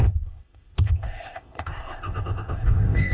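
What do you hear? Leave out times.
Toyota Tacoma pickup: door and cab knocks as someone climbs in.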